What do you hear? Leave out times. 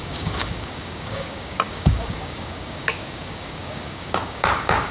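Wooden mallet driving a carving chisel into a log.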